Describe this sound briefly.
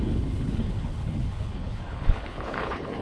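Wind buffeting the microphone.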